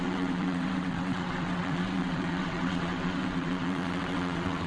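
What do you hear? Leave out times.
Dirt bike doing a burnout: the engine is held at high, steady revs with the rear wheel spinning.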